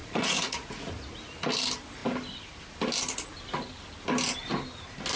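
Ratchet wrench tightening the bolts that fasten an engine to a go-kart's metal chassis: short bursts of ratchet clicking, roughly one a second.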